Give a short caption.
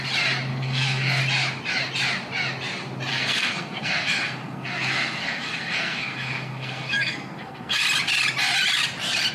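White cockatoo giving harsh, raspy squawks in rapid runs, in several bouts separated by short pauses.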